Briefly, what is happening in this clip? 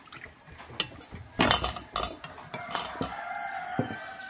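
A rooster crowing several times, with sharp knocks and clatter from metal bowls and a wire strainer being handled.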